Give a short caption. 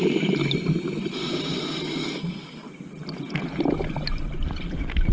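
Scuba diver breathing through a regulator underwater.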